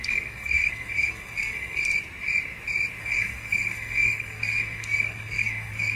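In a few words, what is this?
cricket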